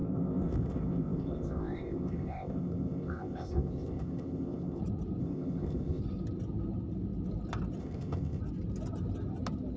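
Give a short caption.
Airliner cabin noise on landing.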